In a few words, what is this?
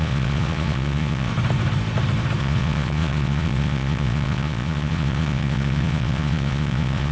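aircraft engine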